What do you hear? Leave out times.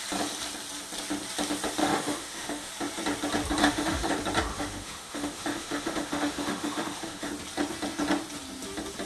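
Sliced onions with ginger-garlic paste sizzling in oil in a non-stick wok, stirred with a wooden spatula in quick, irregular scraping strokes, over a steady low hum.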